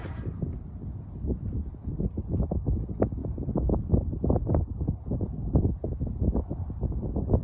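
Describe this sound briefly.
Wind buffeting the microphone: a steady low rumble broken by many short, uneven gusty bumps.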